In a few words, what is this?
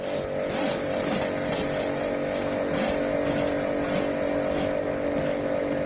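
pressure washer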